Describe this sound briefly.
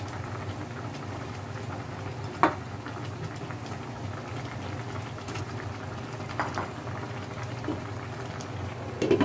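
Chicken tinola broth simmering in a pot with a steady bubbling hiss.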